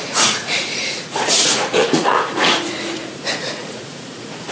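Dog sniffing and snuffling at a fabric bag up close: faint, short, irregular sniffs.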